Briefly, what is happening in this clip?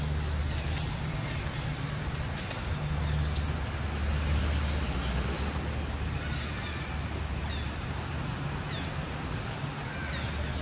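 Woodland ambience.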